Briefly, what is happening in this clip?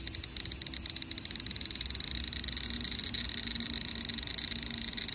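Large brown cicada (aburazemi) singing.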